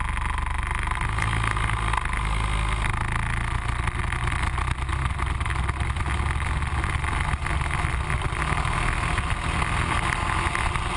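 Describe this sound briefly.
Rotax Max 125 single-cylinder two-stroke kart engine running, heard from on board the kart as it pulls out and drives on the track.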